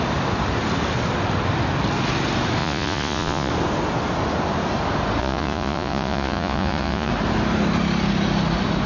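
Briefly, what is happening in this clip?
Road traffic.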